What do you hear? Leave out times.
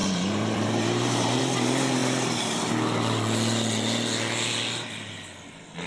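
Rally truck's diesel engine working hard, its pitch rising and falling with throttle and gear changes as it approaches.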